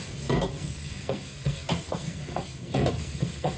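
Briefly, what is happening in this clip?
A ladle clatters and scrapes in a wok as minced pork is stir-fried, with sizzling over a gas wok burner's steady roar.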